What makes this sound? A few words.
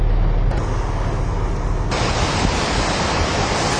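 wind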